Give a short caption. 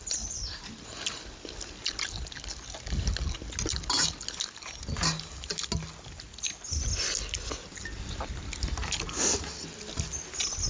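Close-up eating sounds of people eating rice meals with their hands: chewing and mouth sounds, with many short clicks of hands, bangles and utensils against steel plates and bowls. Several spells of low rumbling from wind on the microphone.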